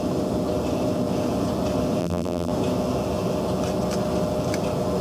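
A steady mechanical hum in the room, with a few faint light clicks as the small extractor spring and plunger are worked into the rifle bolt with a metal pick, two of them near the end.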